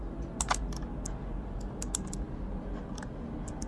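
Scattered sharp clicks from working a computer's mouse and keyboard, in small pairs about half a second in and about two seconds in, over a low steady hum.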